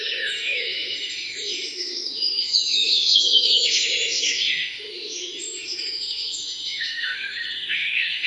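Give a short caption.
Songbirds singing.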